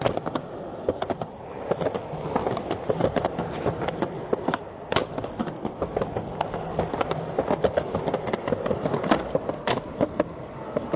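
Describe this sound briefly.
Skateboard wheels rolling on pavement, with repeated sharp clacks of the board popping and landing.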